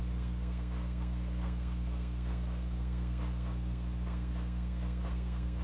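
Soft, repeated brushing of a makeup brush swept over the cheek, blending contour powder, a few strokes a second, faint under a steady low electrical hum.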